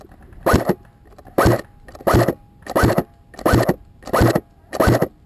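Eight short, sharp crunching thuds close to the microphone, evenly spaced about two thirds of a second apart, starting about half a second in, with a faint steady tone underneath.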